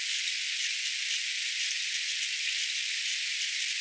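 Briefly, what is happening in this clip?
Water spattering or trickling into a shallow bird bath: a steady, fine crackling hiss with a few small clicks and no breaks.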